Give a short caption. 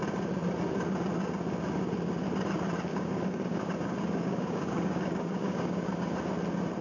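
Railroad motorcar (speeder) running steadily along the track, its small engine droning under a constant rattle of the car on the rails.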